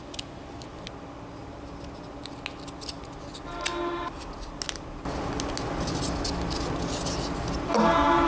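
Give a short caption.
Small, sparse clicks and taps of laser-cut plywood parts being pressed and turned together by hand as a wooden wheel hub is seated.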